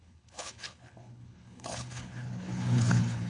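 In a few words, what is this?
knife chopping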